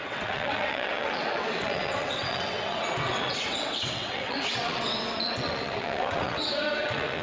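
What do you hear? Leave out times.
A basketball bouncing and being dribbled on a hardwood gym floor, the knocks echoing in the large hall, under steady talking from players and spectators.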